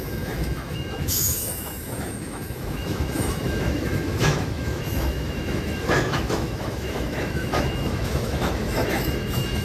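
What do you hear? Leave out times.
Long freight train of covered hopper wagons rolling steadily past close by: a continuous rumble with wheels clicking over rail joints, and a high thin wheel squeal that comes and goes.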